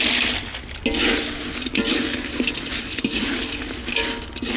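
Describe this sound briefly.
Kitchen utensils and dishes clinking and knocking in irregular short clicks.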